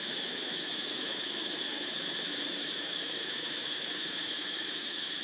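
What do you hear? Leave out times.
Steady insect chorus in the forest, a continuous high-pitched buzz that does not change.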